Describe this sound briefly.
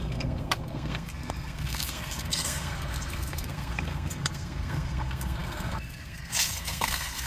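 Steady low rumble of a car heard inside its cabin, with scattered crunchy bites of fried chicken and crinkles of wrapper paper.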